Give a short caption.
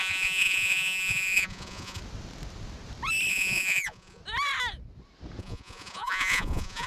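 Slingshot riders screaming as they are flung into the air.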